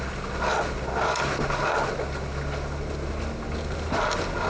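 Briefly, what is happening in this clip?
A Jeep's engine running at low speed while its tyres splash through a shallow creek and scrape over rocks.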